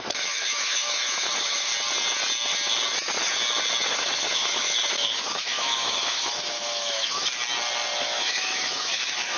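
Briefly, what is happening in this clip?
Bosch corded jigsaw cutting a curve through a thick pine board, its motor running steadily with a whine that shifts in pitch as the blade bites into the wood.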